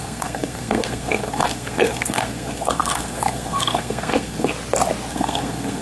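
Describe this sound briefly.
Open-mouthed chewing of sticky Swedish candy, with irregular wet smacks and clicks as the sweets stick to the teeth.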